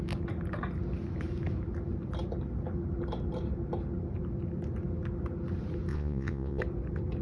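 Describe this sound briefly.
Cat chewing and crunching small dried sardines (niboshi): a run of irregular small crunches over a faint steady hum.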